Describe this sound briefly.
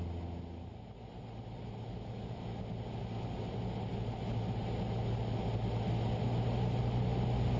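Cessna 150's four-cylinder aircraft engine and propeller running with a steady drone.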